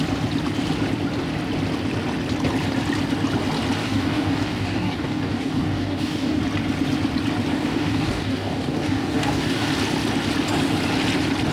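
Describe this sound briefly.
A sailing yacht's engine running steadily under way, with water rushing along the hull.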